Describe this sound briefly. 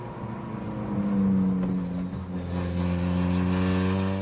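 Tuned 350 bhp Alfa Romeo 4C 1.75 TBI turbocharged four-cylinder engine in an Abarth 595 running on the move. It gives a loud, fairly steady engine note whose pitch shifts slightly up and down.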